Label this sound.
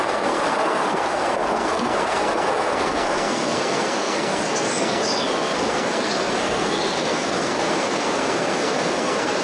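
river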